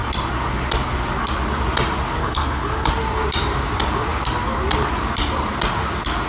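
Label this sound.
pool tiles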